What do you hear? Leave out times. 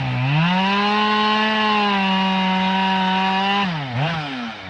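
Husqvarna 572 XP two-stroke chainsaw bucking firewood.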